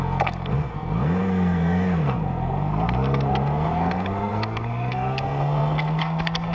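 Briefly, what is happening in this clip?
Sport motorcycle engine idling steadily, heard close up from a mirror-mounted camera.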